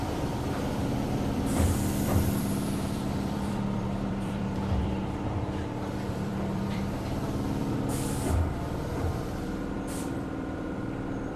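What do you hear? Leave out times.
Keihan 2600 series electric train standing still: a steady low hum from its onboard equipment.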